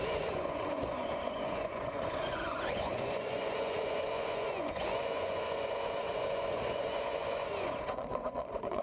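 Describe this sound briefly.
Radio-controlled car's motor and drivetrain whining, heard from on board, as it drives over grass, the pitch sliding down and up again and again with the throttle.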